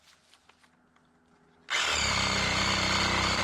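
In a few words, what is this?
power tool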